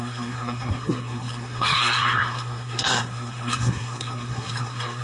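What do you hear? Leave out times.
Small clinks and handling noises of eating at a table with plates.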